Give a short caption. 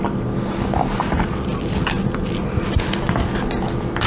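A fork tapping and scraping in a bowl of rice.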